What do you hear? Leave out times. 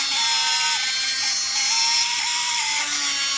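Electric manicure nail drill (e-file) running at full speed, its bit grinding gel polish off a fingernail: a whine with a hissing scrape, wavering in pitch as the bit works the nail.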